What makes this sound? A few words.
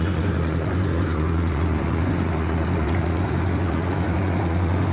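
skid steer engine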